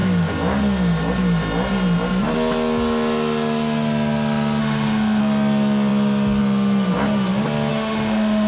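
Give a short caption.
Yamaha MT-07 motorcycle's parallel-twin engine run on a roller dynamometer.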